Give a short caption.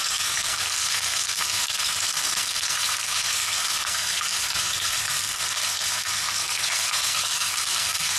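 Masala-coated sardines shallow-frying in hot oil on a dosa griddle.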